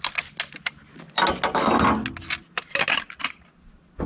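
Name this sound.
angle grinder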